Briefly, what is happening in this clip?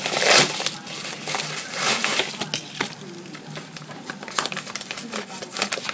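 Yellow padded mailer torn open by hand.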